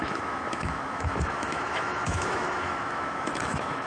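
A few scattered computer keyboard keystrokes, with a faint steady high-pitched whine underneath.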